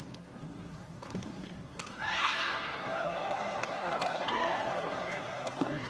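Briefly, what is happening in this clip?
Arena crowd noise in a large indoor hall.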